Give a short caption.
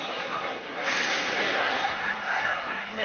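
Several young people's voices calling and shouting over one another in an echoing sports hall.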